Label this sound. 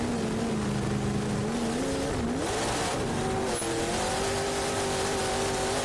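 car engine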